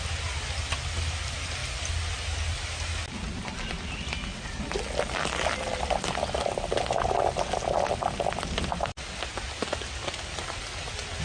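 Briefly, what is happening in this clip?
Steady rain falling.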